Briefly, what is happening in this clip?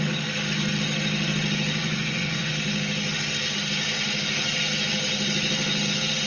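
Wood lathe running with a gouge cutting the face of a spinning wooden disc.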